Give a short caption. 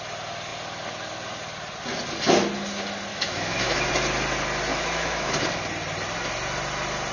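Engine of a homemade mini wheel loader running steadily, its pitch shifting as the machine drives and manoeuvres, with a few sharp clicks.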